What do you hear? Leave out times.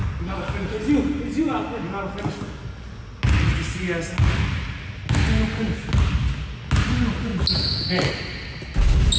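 Basketball bouncing and being dribbled on a hardwood gym floor, an irregular run of sharp thuds that echo in a large hall, with players' voices in between.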